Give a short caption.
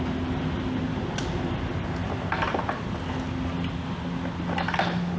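Plastic bulb socket and wiring plug being handled and pushed into a headlight housing.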